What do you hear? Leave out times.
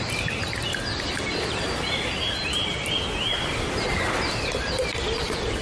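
Forest ambience with songbirds singing: short runs of quick notes stepping down in pitch, repeated several times, and high thin chirps, over a steady outdoor background noise with a few faint clicks.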